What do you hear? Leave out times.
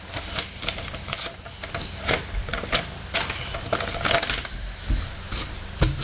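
A sheet of paper being folded and creased by hand for an origami ninja star: irregular crinkling and rustling with frequent sharp crackles, over a low steady hum.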